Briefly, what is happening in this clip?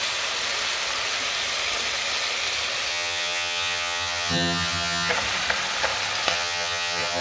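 Cauliflower and green vegetables sizzling steadily as they stir-fry in hot oil in a pot.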